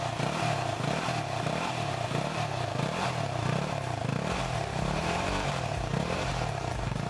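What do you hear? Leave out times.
Yamaha WR250X's 250 cc single-cylinder four-stroke engine running, heard at its exhaust, its pitch rising and falling over and over.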